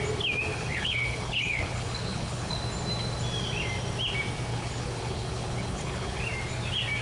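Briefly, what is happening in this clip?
Wild songbirds singing outdoors in several bursts of quick, down-slurred whistled notes.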